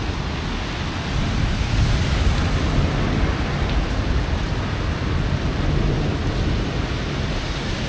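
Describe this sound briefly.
Rain falling steadily while thunder rumbles low.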